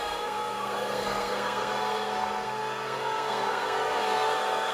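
STX Megaforce Classic 3000 electric meat grinder running at high speed, a steady motor hum and whine as it grinds semi-frozen chuck roast.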